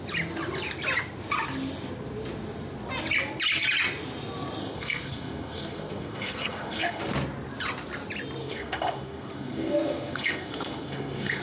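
Budgies chirping in short, high cheeps, loudest in a cluster about three and a half seconds in, as the hen feeds her newly hatched chicks in the nest.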